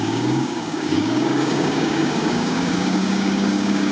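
Nissan Patrol 4x4's engine revving hard under load as it climbs out of a muddy ditch. The revs dip briefly just under a second in, rise again, then hold at a higher steady pitch from about the middle on.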